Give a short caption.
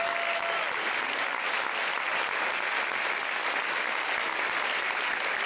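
Large theatre audience applauding: dense, steady clapping from many hands.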